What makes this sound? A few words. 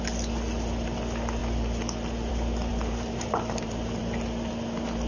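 simmering sauce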